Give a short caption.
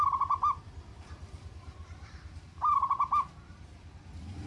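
Zebra dove (perkutut) cooing.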